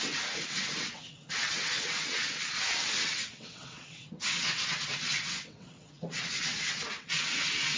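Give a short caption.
Hand sanding a painted wall with a piece of sandpaper.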